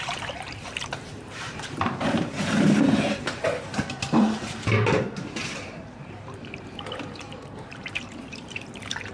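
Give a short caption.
Water poured into a metal basin and splashing as hands wash raw quail carcasses in it, with drips and wet squishing of the birds.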